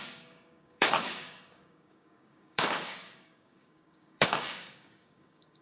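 Four centerfire target-pistol shots, about a second or two apart, each ringing out with a long echo in the indoor range hall.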